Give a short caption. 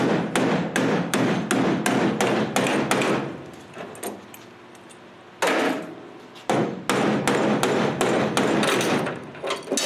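Hammer striking sheet steel on a 1968 Camaro body, knocking a panel edge down against the adjoining panel so the two can be welded. The blows come in several fast runs with short pauses between.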